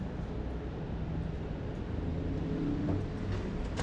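Steady city street traffic: a low rumble with an engine hum.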